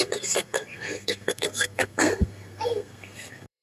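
A quick, irregular run of short mouth clicks and smacks, like lips and tongue, over about two and a half seconds. A short voice sound slides down in pitch near three seconds, and the sound cuts off suddenly just before the end.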